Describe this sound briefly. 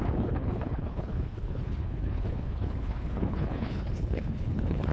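Wind buffeting the microphone from a moving car, a loud, steady low rumble broken by gusts.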